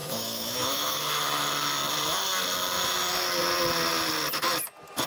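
Cordless drill with an 11/16-inch bit boring out a pilot hole through a metal bracket, its motor running steadily under load for nearly five seconds before it stops. A few short blips of the drill follow near the end.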